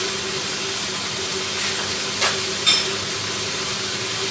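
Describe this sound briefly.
Chili paste simmering in oil in a frying pan.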